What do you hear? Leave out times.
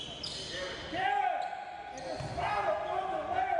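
Basketball bouncing on a hardwood gym floor at the free-throw line, echoing in a large gym.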